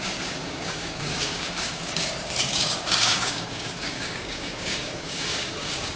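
Street ambience of a pedestrian shopping street: footsteps on brick paving and people passing over a steady low hum, with a brief louder noise about three seconds in.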